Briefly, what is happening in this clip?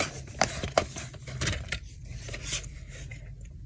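Plastic DVD snap case being handled as its hinged inner disc tray is turned over: a run of clicks and scraping rustles.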